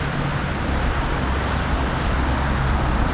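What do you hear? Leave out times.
Airbus A320 jet engines during a landing in rain, a loud steady rush with wind on the microphone.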